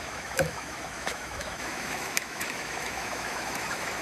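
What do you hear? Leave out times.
Steady rushing of a flowing stream, with scattered sharp knocks and clicks over it.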